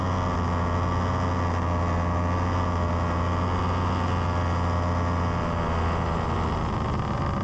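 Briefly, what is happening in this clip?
Powered paraglider trike's engine and propeller running in flight, a loud steady drone.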